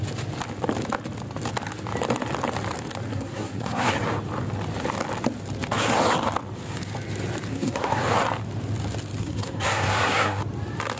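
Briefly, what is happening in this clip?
Clumps of gritty sand crushed and crumbled by hand, grains and small gravel crackling and pouring into a basin.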